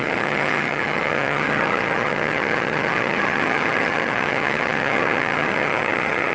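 Mini rice huller running steadily under load: a constant machine hum beneath a dense, even rattle and hiss of grain pouring through the huller and over its screen chute.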